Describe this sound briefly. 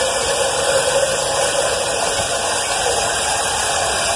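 Water from a hose spray nozzle pouring into a ceramic chicken waterer as it fills; the rushing water carries a hollow tone that rises slowly in pitch as the vessel fills.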